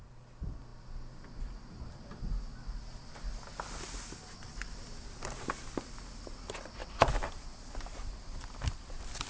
Albert St, Kingston, ON, Canada - Squirrels On My Roof
I saw a squirrel on the roof of my house so I went out to capture some of the ambience that the squirrel may hear while sitting there. I climbed out of my window onto the roof and recorded some audio.
Eastern Ontario, Ontario, Canada, 18 September 2021